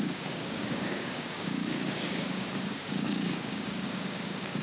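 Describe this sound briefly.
Domestic cat purring faintly and close.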